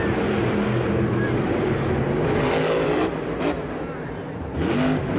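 Monster truck's supercharged V8 engine running hard and revving, its pitch rising in two surges, about two and a half seconds in and again about four and a half seconds in.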